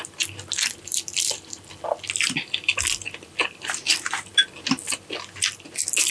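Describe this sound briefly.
Close-miked eating: a person chewing, biting and crunching through a Cajun-sauced seafood boil, with many irregular wet clicks and smacks.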